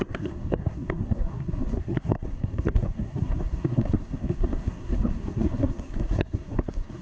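Wind and rubbing noise on a GoPro microphone clipped to a backpack chest strap, jostled with every walking step, with irregular clicks and knocks from the jolting camera and footsteps.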